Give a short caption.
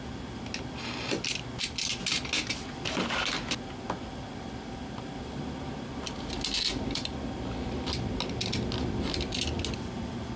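Metal coins clinking and clicking as they are handled and set down on a plastic cutting mat and the leather strap.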